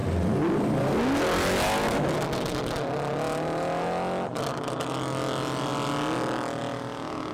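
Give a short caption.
Cars pulling away hard one after another on a wet road, each engine revving up in rising sweeps as it passes.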